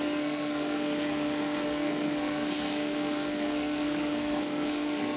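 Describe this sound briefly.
Four-spindle CNC wood router running, a steady high hum over a constant rushing noise.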